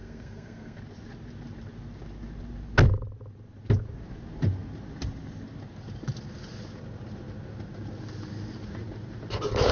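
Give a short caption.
Inside a parked vehicle.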